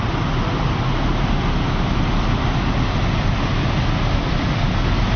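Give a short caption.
River water rushing over rocky rapids: a steady, even roar.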